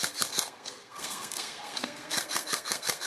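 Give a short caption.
Airsoft rifle firing two rapid bursts of sharp snapping shots.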